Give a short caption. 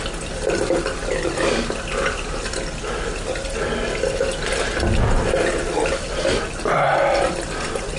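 Hands splashing and rubbing water over a face, rinsing off after a wet shave.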